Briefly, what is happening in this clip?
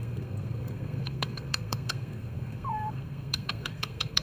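A cat lapping and chewing wet cat food off a board.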